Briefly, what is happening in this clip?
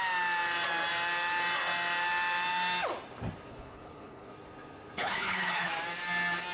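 Handheld pneumatic mini polisher whining at high speed while polishing the engine's aluminium side cover.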